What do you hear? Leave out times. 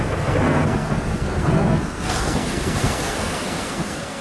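Thunderstorm.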